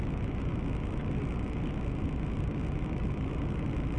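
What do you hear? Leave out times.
Steady low rumble of a car driving: engine and road noise, even throughout, with no impact.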